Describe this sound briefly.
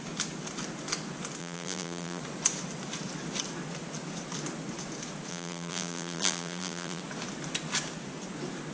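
Light metallic clicks, taps and scrapes of bolts and the cam chain tensioner being handled and removed from a small motorcycle engine.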